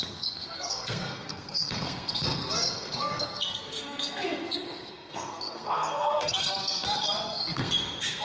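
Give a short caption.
A basketball bouncing on a hardwood gym floor in irregular sharp knocks, under players' voices calling out across the gym.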